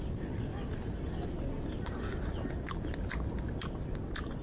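A person chewing a fresh guava: a series of irregular sharp crunches, roughly one every half second.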